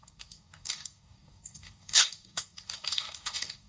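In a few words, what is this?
card pack wrapper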